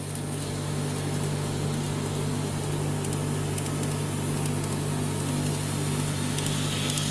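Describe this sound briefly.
KATO N gauge model trains running over plastic girder-bridge track: a steady low motor hum under a rolling rattle of the wheels on the rails.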